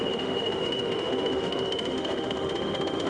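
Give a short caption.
English Electric Class 20 diesel locomotive D8188 working under power.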